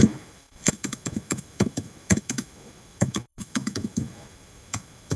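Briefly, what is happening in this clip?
Typing on a computer keyboard.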